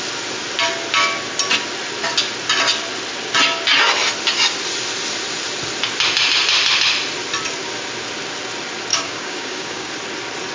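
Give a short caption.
Diced mushrooms and flour frying in a pan, a steady sizzle with many quick, irregular scraping strokes of a spatula stirring them around. The flour is cooking into a roux for mushroom gravy.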